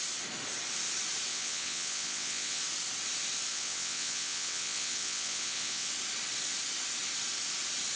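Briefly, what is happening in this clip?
Gas torch flame hissing steadily as it heats a steel strip red-hot for bending.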